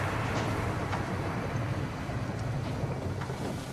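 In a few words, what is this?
rumble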